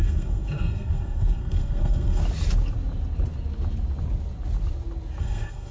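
Steady low road and engine rumble inside a moving car's cabin. Short hissing noise bursts come right at the start and again, loudest, near the end.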